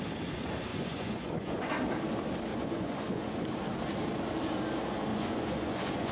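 Rotary garbage truck's packer running: the truck's engine and hydraulics make a steady mechanical noise, and a steady hum comes in about two and a half seconds in as the rotary plate sweeps bags from the hopper. A few short rustles and knocks come near the end as a bag is thrown in.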